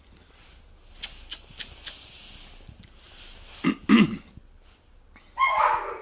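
Three-week-old German Shepherd puppies giving short puppy calls: a brief whine that bends up and down about three and a half seconds in, then a louder, rougher yip about five and a half seconds in, after a few light ticks.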